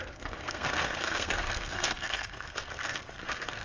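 Fired brass rifle cartridge cases clinking against each other as they are handled in a plastic bag: a steady patter of small metallic clicks.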